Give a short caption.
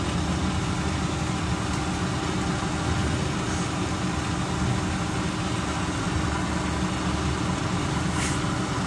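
A 2009 Scania CN270UB city bus heard from inside the cabin while under way: the steady low hum of its nine-litre five-cylinder engine and road noise.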